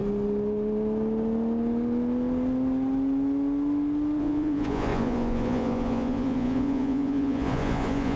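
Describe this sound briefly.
Porsche 997 GT3's flat-six engine with a Sharkwerks exhaust bypass, heard from inside the cabin under hard track driving.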